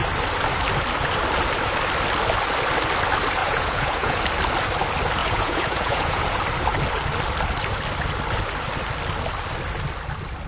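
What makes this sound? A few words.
water feature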